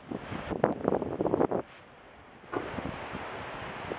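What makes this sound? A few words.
wind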